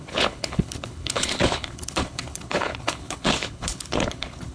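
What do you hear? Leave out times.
Folding camp chair being pulled from its nylon carry bag and opened out: rustling, crinkling nylon fabric and irregular clicks and knocks from the chair's frame.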